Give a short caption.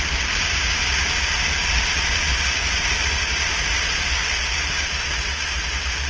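Motorcycle riding at road speed: steady wind rush and low buffeting on the bike-mounted camera's microphone.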